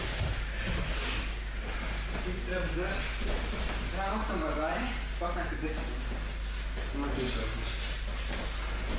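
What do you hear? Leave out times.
Indistinct voices talking.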